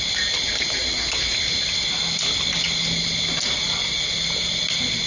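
Steady high chirring of night insects over a faint low hum, with a handful of short, sharp smacks and clicks from people eating with their fingers.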